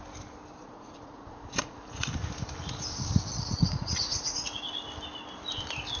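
Long-handled lawn edger levering and cutting turf and soil: a run of dull thuds and scrapes in the middle, with a few sharp clicks. A bird chirps in the background in the second half.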